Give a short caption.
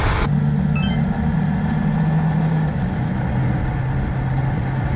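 Suzuki GrassTracker BigBoy's single-cylinder engine running under way, mixed with heavy rushing wind noise.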